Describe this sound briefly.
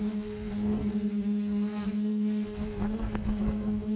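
Motor and propeller of a Xugong V2 FPV model plane, heard from its onboard camera.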